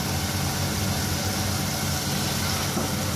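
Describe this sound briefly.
Steady low hum with a hiss over it, as chicken and tomato paste cook softly in an aluminium pot on a gas stove.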